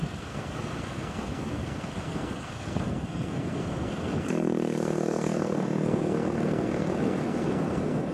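Wind buffeting the microphone as a dense rumble. About four seconds in, a steady, evenly pitched motor drone joins it and holds.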